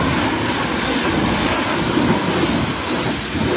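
Giraffe Tools 2200 PSI electric pressure washer jetting water against a pickup truck's front grille and bumper: a steady, loud hissing rush of spray.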